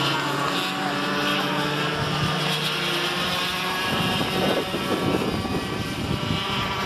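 Several small racing kart engines running at high revs around the circuit, their pitches shifting as they go through the corners, with one kart passing close about halfway through.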